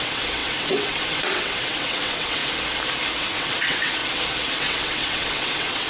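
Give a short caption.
Sliced Chinese sausage and garlic simmering in a shallow layer of water in a nonstick pan, a steady bubbling sizzle.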